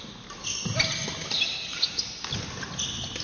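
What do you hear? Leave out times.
Badminton rally: rackets strike the shuttlecock several times with sharp hits, while court shoes squeak and pad on the wooden floor.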